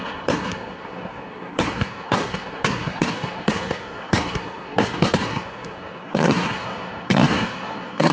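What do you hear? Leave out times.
Daytime fireworks.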